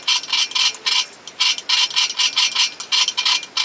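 Hand file scraping across the bevel of a steel knife blade in short, quick strokes, about four or five a second, with a brief pause about one and a half seconds in. This is the careful shaping of the blade's grind close to its final form.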